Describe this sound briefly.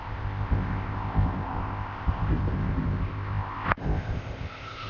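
Steady road traffic on a busy city street, with wind rumbling on the microphone.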